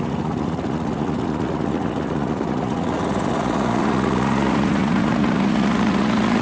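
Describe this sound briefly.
Drag-race Fox-body Mustang's engine idling at the line.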